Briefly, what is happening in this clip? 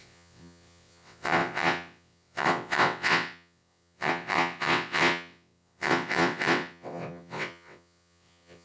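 Hammer striking a small wooden shelf assembly, knocking its mortise-and-tenon joints home: about a dozen sharp knocks in quick groups of two to four.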